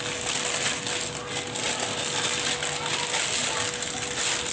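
Aluminium foil crinkling and crackling irregularly as it is folded and pressed around a block of pastry dough.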